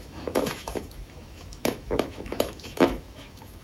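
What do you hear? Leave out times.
Puppies scrambling over their mother and a cushion in a wooden crate bed: faint, irregular rustling, scratching and soft knocks.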